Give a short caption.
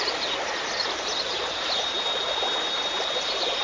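Outdoor ambience: many small birds chirping over a steady rushing hiss like running water.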